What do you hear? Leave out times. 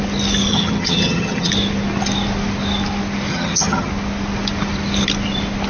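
Fingers mixing rice and gravy on a stainless steel plate, making faint scattered clicks.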